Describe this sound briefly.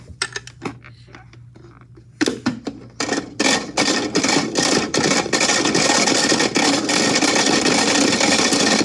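Craza Tide toy washing machine starting its drum spin.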